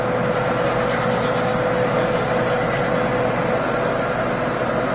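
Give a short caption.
A few soft knocks.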